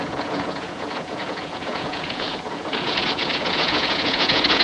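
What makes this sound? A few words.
newspaper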